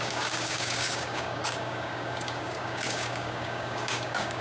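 Parchment paper rustling as it is handled, with a few light taps and clicks, two of them sharper a little past three and a half seconds in. A steady low hum runs underneath.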